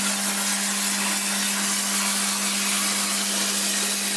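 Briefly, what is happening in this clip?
CNC plasma cutter cutting 2 mm mild steel sheet.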